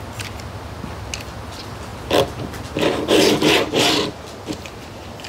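Small plastic toy figure being handled: a few light clicks, then a brief rasp about two and a half seconds in and a louder stretch of plastic scraping and rubbing in three pulses from about three to four seconds in.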